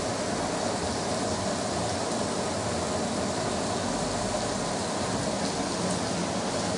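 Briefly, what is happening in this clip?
Pork belly, marinated pork and kimchi sizzling on a hot electric grill plate: a steady, even hiss.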